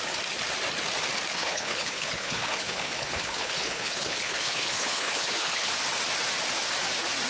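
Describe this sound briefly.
Hailstones pelting the ground: a dense, steady hiss of countless small impacts.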